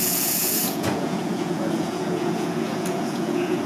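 Aerosol vapocoolant spray hissing from a can onto the skin to chill it frosty before a needle goes in. The hiss cuts off sharply about a second in, leaving a low steady hum.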